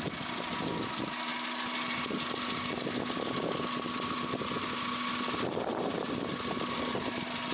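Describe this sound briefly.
A 1999 Subaru Legacy 2.0i's flat-four boxer engine idling steadily with the bonnet open.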